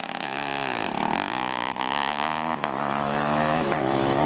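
Engine of a Postman Pat van-bodied drag car accelerating hard down the drag strip, its pitch dipping and climbing again twice.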